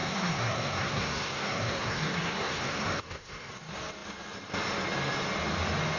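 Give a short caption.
Steady whooshing machine noise with a few faint high tones.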